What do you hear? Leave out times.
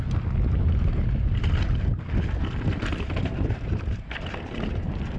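Mountain bike moving fast down a gravel forest trail: wind buffeting the camera microphone as a steady low rumble, with tyre noise and frequent short rattles and knocks as the bike goes over bumps.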